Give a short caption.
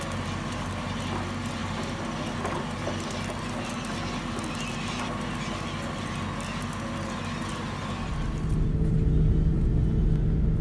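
Tractor engine running steadily while pulling a plough.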